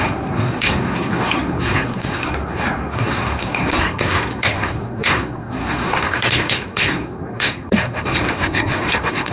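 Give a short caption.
Chopped nuts and pumpkin seeds crackling and clicking as they dry-roast in a hot frying pan, stirred and scraped around the pan with a spatula. The crackling is the sign that the nuts have begun to toast.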